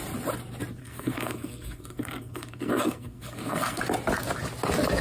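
Rummaging in a nylon gear bag and pouch: irregular rustling and short rasps of the fabric being handled and opened, a little louder about two and a half and four and a half seconds in.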